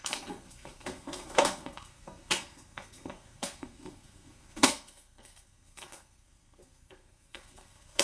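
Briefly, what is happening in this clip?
A dog chewing and tearing at a plastic bottle: the plastic crackles and crinkles in a rapid, irregular clatter of clicks.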